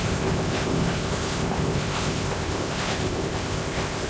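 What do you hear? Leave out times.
Center-console fishing boat running fast over open sea: a steady engine drone over rushing water and wind buffeting the microphone.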